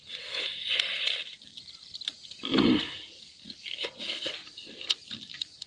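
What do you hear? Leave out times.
Close-up eating sounds: a man chewing and crunching food taken by hand, with many short crunches and mouth clicks throughout.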